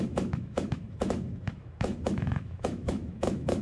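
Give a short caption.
Lesli 'Black Caiman' consumer compound fireworks cake firing in rapid succession.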